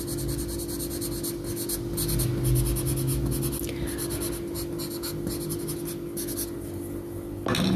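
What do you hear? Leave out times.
A paper stump rubbing graphite powder into drawing paper in short strokes, often in quick back-and-forth pairs.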